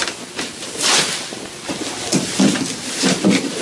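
Corrugated cardboard panels of a cremation container being handled and folded: a short scrape about a second in, then several brief knocks and rustles of the board.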